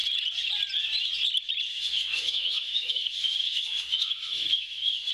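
A flock of budgerigars chattering: a dense, unbroken, high-pitched twitter from many birds at once.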